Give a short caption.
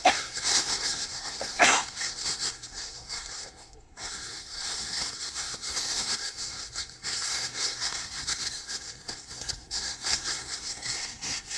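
Thin plastic bag crinkling and rustling in rapid, irregular crackles as a kitten paws, bites and wrestles with it.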